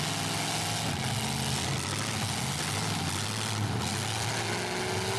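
Several demolition derby cars' V8 engines running and revving together in a loud, dense, steady din. One engine's pitch rises slowly near the end.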